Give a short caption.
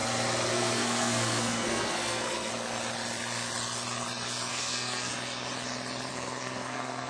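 Farm tractor's diesel engine running hard at steady high revs, a steady droning tone.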